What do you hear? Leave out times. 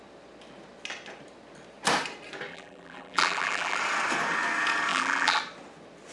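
Small electric hoist's motor running in spells.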